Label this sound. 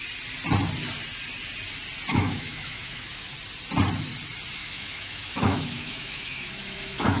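food machine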